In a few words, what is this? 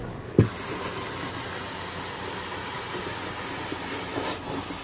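carpet cleaner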